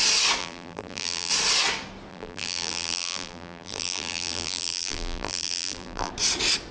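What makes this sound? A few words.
card scraper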